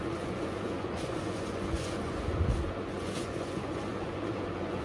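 Steady background hum and noise, with a few brief rustles of dress fabric being unfolded and lifted by hand.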